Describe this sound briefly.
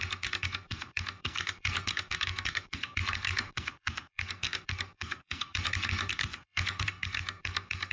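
Typing on a computer keyboard: a fast, continuous run of key clicks with a few short pauses.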